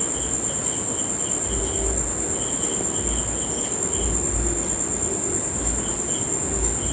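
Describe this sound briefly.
Crickets chirping: a steady high trill under short, repeated trains of chirps.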